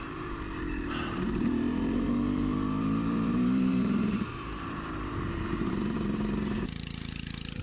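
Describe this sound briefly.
Yamaha YZ250 two-stroke dirt bike engine revving up and down in repeated surges while being ridden.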